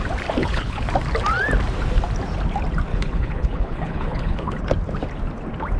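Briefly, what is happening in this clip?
Double-bladed kayak paddle strokes: the blades dip and splash in the water in an irregular run of small splashes, with water lapping along the hull and wind rumbling on the microphone.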